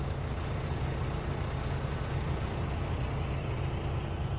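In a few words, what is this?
combine engine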